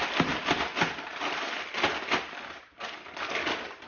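Plastic bag of frozen mango crinkling as it is handled and pulled open, a continuous crackle with a short pause about three seconds in.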